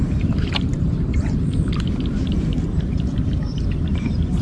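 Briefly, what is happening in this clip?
Steady low rumble, with faint light clicks and rustles from handling fishing tackle.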